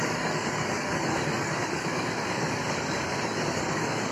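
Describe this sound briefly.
Steady, even background hiss of outdoor ambience, with no distinct sound standing out.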